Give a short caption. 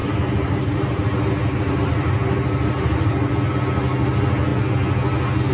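Scania K310 bus's rear-mounted five-cylinder DC09 diesel engine running steadily, heard from inside the passenger cabin.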